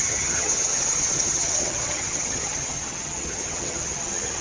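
Steady hiss of a fountain's splashing water, with faint voices under it.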